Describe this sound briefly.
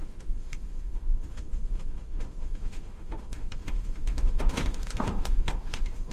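Working noise on the deck of a small aluminium cod jig boat: a steady low rumble under frequent knocks, clicks and clatter as fish and gear are handled.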